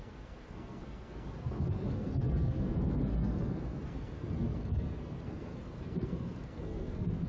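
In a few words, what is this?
thunderstorm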